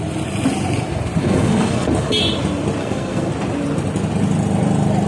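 Street traffic: motorcycle engines passing, and a larger vehicle's engine running close by, growing louder toward the end. A short, high-pitched horn beep sounds about two seconds in.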